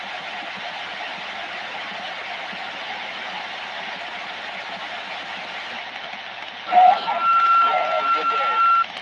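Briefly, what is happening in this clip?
CB base station radio on AM channel 17 hissing with steady band static.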